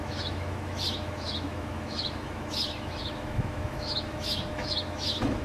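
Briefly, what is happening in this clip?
Federal Signal STL-10 siren winding down slowly after its blast, its rotor turning with a low, steady drone.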